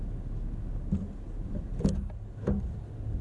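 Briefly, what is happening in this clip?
Toyota FJ Cruiser's 4.0-litre V6 and tyres while driving a snowy dirt road.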